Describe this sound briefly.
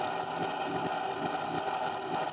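A fireworks barrage, its bangs and crackles running together into a dense, continuous din.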